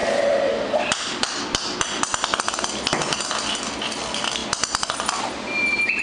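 Hard plastic Babble Ball toy knocked about on a concrete floor by a puppy: a quick run of sharp clicks and knocks, thickest in the middle. A short pitched sound comes near the start and a brief high tone near the end.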